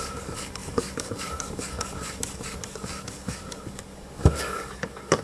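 Hand screwdriver driving a screw into a camera mounting plate: faint scraping and small clicks, with one thump about four and a half seconds in.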